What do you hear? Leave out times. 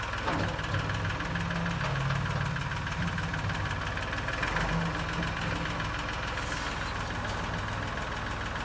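Massey Ferguson 40 tractor's engine running steadily.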